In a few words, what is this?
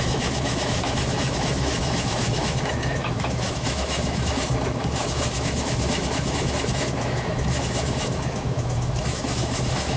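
ink blending tool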